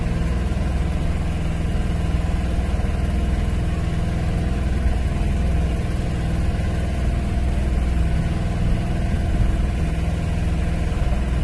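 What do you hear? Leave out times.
A fishing boat's engine idling steadily, with a low, even drone.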